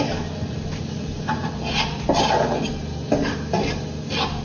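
Metal kitchen utensils and cookware clinking and scraping in quick, irregular knocks, over a faint steady low hum.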